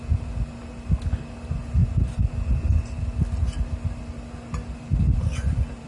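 Close-up eating sounds: chewing and mouth noises from a mouthful of spaghetti, irregular and low, with a few light clicks of a metal fork against a glass bowl. A steady faint hum runs underneath.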